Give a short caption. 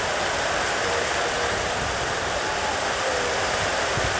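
Heavy rain falling steadily, a dense even hiss with no break.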